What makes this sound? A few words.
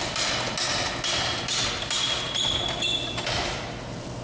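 calf jack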